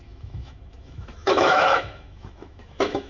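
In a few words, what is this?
snow shovel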